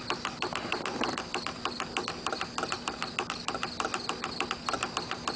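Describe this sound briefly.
Homemade soup-can Stirling engine fan running.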